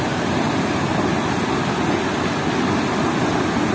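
Water pouring through an open sluice gate of a weir and churning into the pool below: a loud, deep, steady rush with no breaks.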